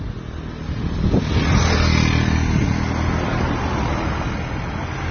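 A car passing along the road, its engine and tyre noise swelling about one and a half seconds in and then slowly fading.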